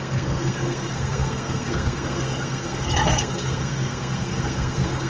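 Steady in-cab drone of a vehicle's engine and tyres while driving at highway speed, with one brief sharp noise about three seconds in.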